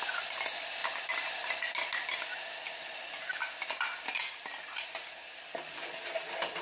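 Wet ground rasam paste hitting hot oil and tempering in a pot: a loud sizzle that flares up right at the start and then settles to a steady sizzle. A spoon clicks and scrapes against the mixer jar and the pot as the paste is scooped in.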